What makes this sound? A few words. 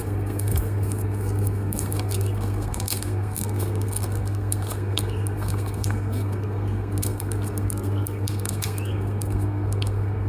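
foil wrapper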